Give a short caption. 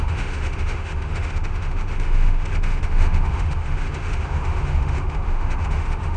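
2014 Toyota Tundra's 4.6-litre V8 running through a straight-pipe exhaust that replaces the stock muffler, heard from outside the moving truck.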